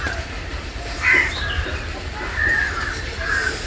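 Birds calling a few times in short calls, over a low steady rumble.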